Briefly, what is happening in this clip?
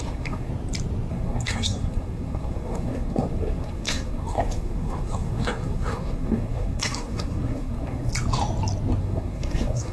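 Close-up chewing of bamboo shoots and vegetables, with soft mouth sounds and scattered sharp clicks of a spoon against the bowl.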